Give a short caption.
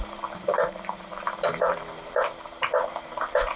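Thick curry sauce bubbling and plopping in a pot as it is stirred.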